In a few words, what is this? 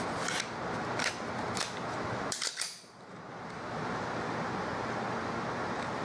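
pistol slide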